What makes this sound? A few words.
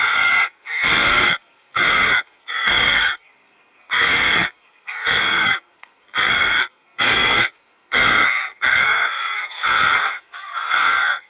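crow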